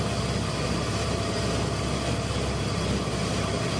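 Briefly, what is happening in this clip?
Motorboat engine running steadily under way, a constant low drone mixed with the rush of water and wind from the boat's wake.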